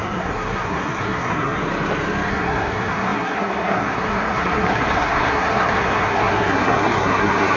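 Heavy diesel fire-engine motor idling steadily, growing a little louder and fuller about halfway through. At the very start, the tail of a siren winding down fades out.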